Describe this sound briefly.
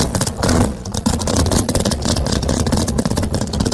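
Engine of a stripped-down drag car with an exposed engine and racing slicks, running loud and choppy as it drives across a lawn, with rapid sharp crackles and a level that rises and dips.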